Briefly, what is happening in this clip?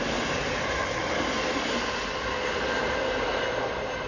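Electric multiple-unit passenger train passing through a station at speed.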